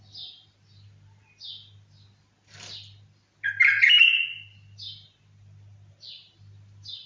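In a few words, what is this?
bulbul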